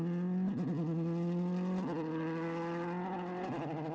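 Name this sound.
rally car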